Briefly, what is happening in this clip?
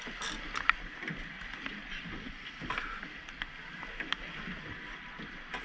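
Sea water splashing and sloshing against the side of a small boat as a hooked striped marlin thrashes at the surface alongside, with scattered knocks and clicks on the hull.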